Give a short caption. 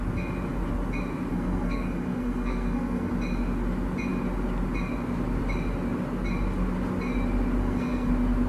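Diesel locomotive-hauled train approaching, its engine running steadily and growing gradually louder.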